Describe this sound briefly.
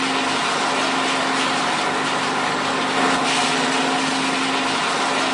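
Small electric flat-die feed pellet mill running under load, extruding pellets: a steady machine hum with a constant low tone that pulses slightly.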